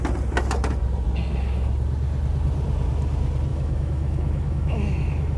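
A steady low engine hum on the bowfishing boat, with a quick cluster of sharp clicks and knocks in the first second.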